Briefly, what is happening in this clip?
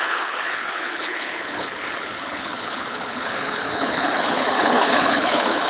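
Downhill wooden go-carts rolling fast on asphalt, their small hard wheels giving a rattling rumble that swells and fades as each cart passes, several times over.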